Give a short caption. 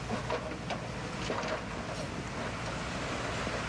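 Heavy diesel earthmoving machinery running steadily under load.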